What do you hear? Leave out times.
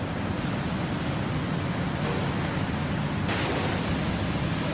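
Steady factory-floor noise from running E-TPU foaming molding machines: a constant low hum under a dense hiss.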